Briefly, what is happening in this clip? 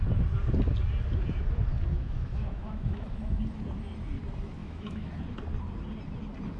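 Outdoor walking ambience: a constant low rumble, people's voices, and footsteps on pavement.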